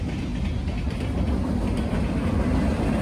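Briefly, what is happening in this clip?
A freight train of covered hopper cars and tank cars rolling past on the track. Its steel wheels on the rails make a steady low rumble with rapid clicking and rattling.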